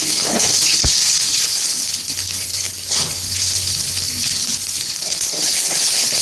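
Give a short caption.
Sliced onions and garlic sizzling in a large aluminium wok, with a wooden spatula scraping and knocking against the pan as they are stirred.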